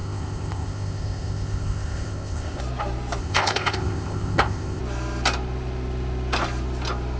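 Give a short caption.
A Bobcat E20 mini excavator's 13.9 hp diesel engine running steadily while the arm and bucket are worked, with scattered sharp knocks from the digging gear.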